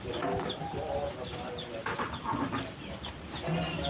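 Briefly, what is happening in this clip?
Chickens clucking now and then in the background, with a few sharp clicks and a fast, regular high ticking throughout.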